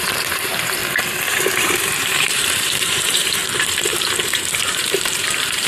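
Sliced onions sizzling in hot coconut oil in a metal pan, a steady hiss with many small pops.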